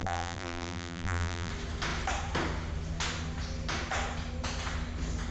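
Table tennis balls clicking sharply off the table and the rubber-faced bats in quick succession, about two to three clicks a second, as balls are fed and hit back.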